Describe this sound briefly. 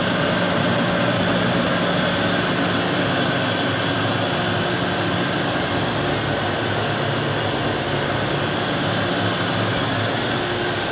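Matsuura MC-660VG CNC vertical machining center powered up and running.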